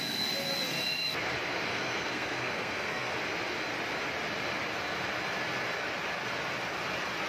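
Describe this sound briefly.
Twin-screw extruder corn puff production line running: a loud, continuous machine noise with a steady high whine.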